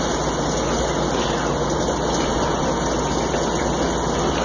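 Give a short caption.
A steady, even rushing noise with no breaks or changes.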